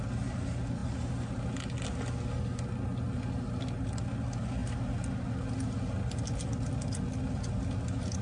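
A steady low machine hum, with scattered light clicks and taps of handling.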